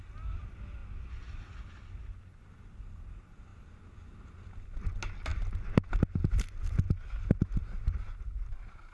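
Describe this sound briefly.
Wind buffeting a GoPro microphone while a snowboard slides over chopped-up, tracked snow.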